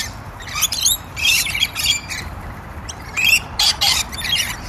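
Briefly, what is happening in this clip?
A flock of rainbow lorikeets screeching and chattering in short, shrill bursts as they feed, the calls coming in busy clusters with a couple of brief lulls.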